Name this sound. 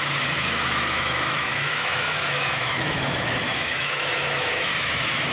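power tool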